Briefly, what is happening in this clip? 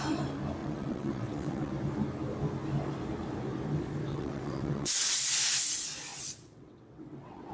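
Compressed-air gravity-feed spray gun spraying black paint.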